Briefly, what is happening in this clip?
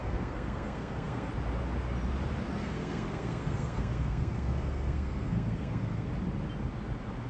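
LIRR M7 electric multiple-unit train running through a station at speed.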